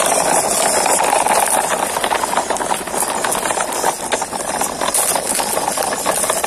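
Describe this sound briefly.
Radio-controlled toy truck driving over grooved concrete: its small electric motor and gearbox whirring and its plastic chassis and wheels rattling.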